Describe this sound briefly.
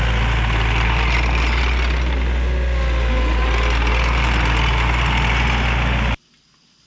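Engine of a tracked earthmoving machine with a bucket running steadily while grading dirt, with a strong low hum.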